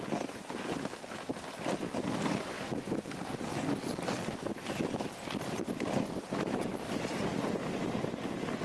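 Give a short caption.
Dog sled gliding along a snowy trail: a steady rushing hiss of the runners on packed snow, with many small knocks and rattles from the sled.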